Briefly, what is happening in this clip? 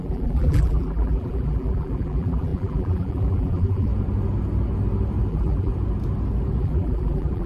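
Mazda RX-8's rotary engine and road noise heard inside the cabin while driving, a steady low drone whose pitch steps a few times as gears change.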